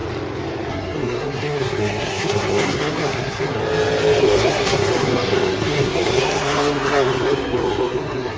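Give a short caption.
Wingless sprint car engine on a qualifying run around a dirt oval. It rises in pitch and swells as the car accelerates down each straight.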